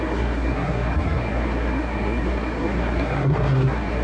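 Steady hum and hiss of room noise on an old home-video recording, with a brief low murmur about three and a half seconds in.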